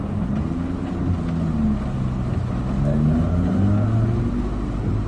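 Car engine accelerating away, heard from inside the cabin: its pitch climbs, drops about two seconds in as it changes gear, then climbs again, over a steady hiss of heavy rain.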